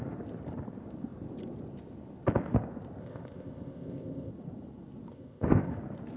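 Aerial firework shells bursting in loud booms: two bangs close together about two and a half seconds in and another near the end, each trailing off in an echoing rumble.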